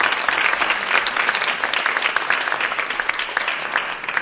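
Audience applauding: many hands clapping together, dying away at the very end.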